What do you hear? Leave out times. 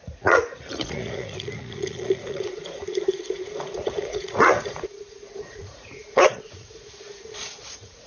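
Hand-cranked jar seaming tool rolling a metal lid shut on a glass jar: a steady squealing scrape as the handle is turned, broken by about five sharp clicks and knocks.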